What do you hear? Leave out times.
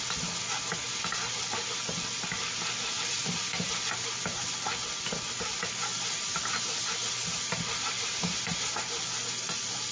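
Minced garlic sizzling steadily in hot oil in a small saucepan. A wooden spatula stirring it gives many short, irregular scrapes and taps against the pan.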